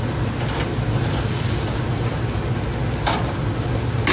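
Steel tongs and a wire grill basket clinking on the mesh grate of a gas grill: faint clinks about a second in and again past three seconds, then two sharper metal clanks near the end as the basket is set down. A steady low rumble runs underneath.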